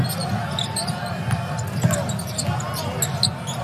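A basketball being dribbled on a hardwood court over a steady arena crowd murmur, with short high sneaker squeaks scattered through.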